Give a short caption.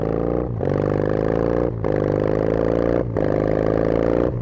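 2013 Triumph Thruxton 900's air-cooled parallel-twin engine through a TEC 2-into-2 Clubman exhaust with the baffles removed.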